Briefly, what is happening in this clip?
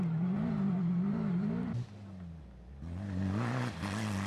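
Rally-raid car engines revving up and down through gear changes as the cars drive a sandy forest stage.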